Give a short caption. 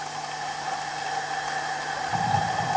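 Underwater ambience picked up through a camera housing.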